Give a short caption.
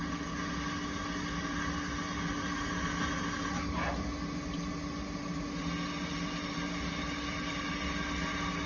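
YORNEW benchtop CNC milling machine's spindle running while an end mill cuts a finned aluminium housing under flood coolant spray.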